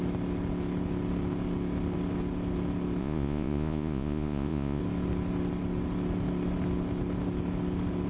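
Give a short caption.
Twin-turbo V8 of a 1600-plus-horsepower ski race boat running at a steady cruise, heard from on board close to the engine, its note holding level over a constant rush of wind and water.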